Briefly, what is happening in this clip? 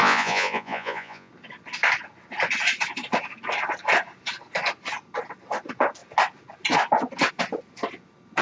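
Cardboard trading-card hobby box being torn open and broken down by hand.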